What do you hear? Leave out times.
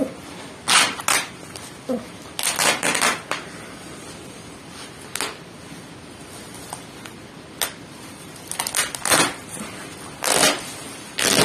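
Fabric of a Lotto track jacket being ripped by hand.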